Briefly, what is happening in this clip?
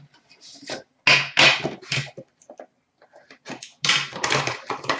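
A box of hockey trading cards being unpacked by hand: its tin is lifted out and handled.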